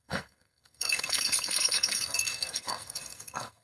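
Metal jingling over a rustling noise for about two and a half seconds, starting about a second in: a retrieving dog's tags and vest hardware rattling as the wet dog moves on the bank beside its goose.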